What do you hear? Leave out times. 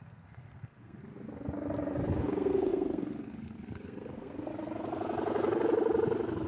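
Sendaren (kite hummer) with a 7-metre bow and plastic-film (mika) ribbon humming on a large pegon kite.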